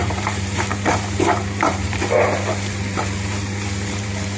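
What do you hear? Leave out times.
A wooden spatula scraping and tapping against a nonstick kadhai as onion, tomato, peas and spices are stirred together over a soft sizzle of frying.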